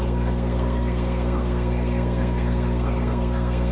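Steady aquarium running sound: a constant low hum from the tank equipment with faint, even water bubbling.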